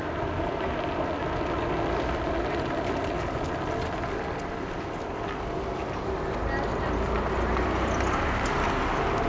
Berlin: Vermessungspunkt Maybachufer / Bürknerstraße - Klangvermessung Kreuzkölln ::: 13.02.2011 ::: 18:03
Berlin, Germany, 13 February 2011, 18:03